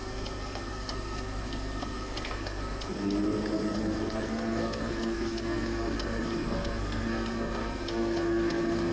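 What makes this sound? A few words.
clock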